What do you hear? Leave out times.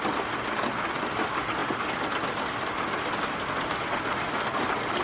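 Steady rain falling, a soft even hiss with faint drop ticks, used as a rain-sound ambience track.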